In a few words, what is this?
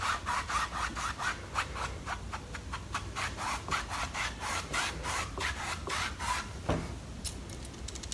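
paintbrush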